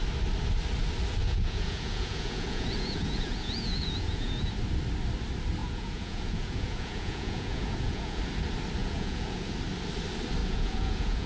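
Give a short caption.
Surf washing on the beach, with wind buffeting the microphone in an uneven low rumble.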